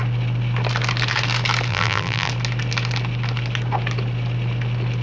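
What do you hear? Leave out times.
A person biting into and chewing a snack held in a plastic wrapper.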